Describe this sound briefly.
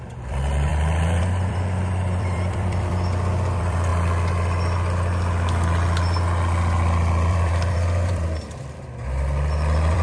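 Caterpillar D5 bulldozer's diesel engine running hard while the dozer pushes brush.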